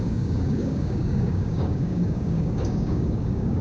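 Mine-ride ore-car train rolling along its track: a steady low rumble with a few faint clicks in the second half.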